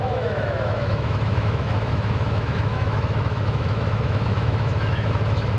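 Diesel pulling pickup's engine running with a loud, steady low drone while the truck is hooked to the pulling sled.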